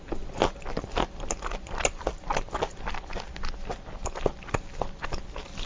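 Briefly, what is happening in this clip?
Close-miked chewing of smoked pork belly: a continuous run of quick wet smacks and clicks from the mouth.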